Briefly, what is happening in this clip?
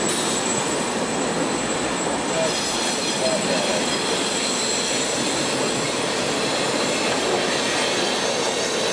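CSX freight train of refrigerated juice boxcars rolling past on steel rails in a steady, continuous rush of wheel and car noise, with thin high-pitched wheel squeal held above it.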